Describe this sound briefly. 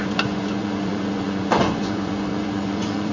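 Scattered sharp metal clicks and knocks, about half a dozen spread apart, as a compression gauge's hose and adapter are handled and fitted into a spark plug hole on a bare engine, over a steady low hum.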